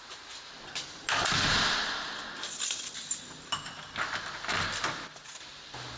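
An apartment door shuts with a loud knock about a second in. A bunch of keys then jangles and clicks in the lock as the door is locked.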